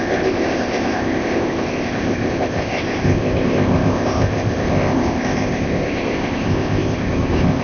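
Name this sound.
freight train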